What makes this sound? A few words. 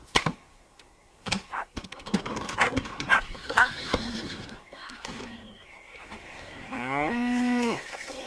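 cow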